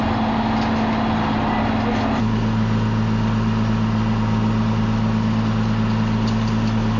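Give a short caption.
John Deere 7810 tractor's six-cylinder diesel engine running steadily under load while pulling a five-bottom moldboard plow through the soil.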